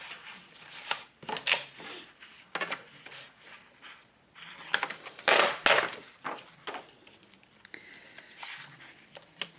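Paper rustling and crinkling as sheets are handled and shifted on a tabletop, in a string of short, uneven bursts, the loudest about five and a half seconds in.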